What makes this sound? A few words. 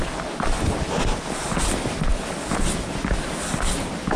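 footsteps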